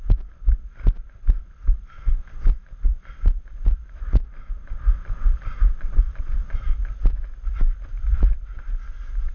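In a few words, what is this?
footsteps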